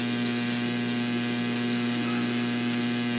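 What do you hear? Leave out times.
Steady electrical mains hum with many harmonics, unchanging throughout.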